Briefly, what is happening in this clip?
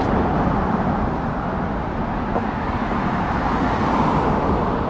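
Road traffic on a city street.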